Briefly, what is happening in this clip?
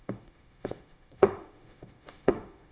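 Irregular small clicks and taps of gloved hands working a rubber dust boot into the seal groove of a two-piston front brake caliper, with the boot and piston knocking lightly against the caliper body.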